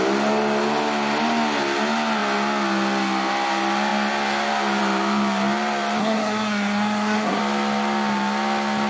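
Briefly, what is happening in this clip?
Supercharged engine of a super modified two-wheel-drive pulling truck running hard at high revs under the load of the pulling sled, its pitch wavering.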